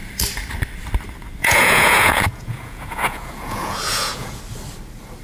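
Close handling noise of a camera being set down in beach sand: a few knocks, then a loud scraping rush lasting just under a second, followed by faint background noise.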